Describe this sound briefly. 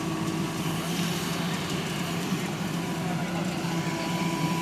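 JCB 3DX backhoe loader's diesel engine running steadily under working load while the backhoe digs.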